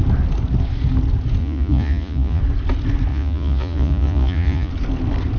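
Wind rushing over an action camera's microphone while riding a bicycle, a steady low rumble with the bike's rolling noise underneath.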